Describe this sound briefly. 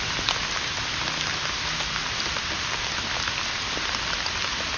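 Pouring rain falling steadily, with scattered sharper ticks of single drops and a low rumble underneath that comes and goes.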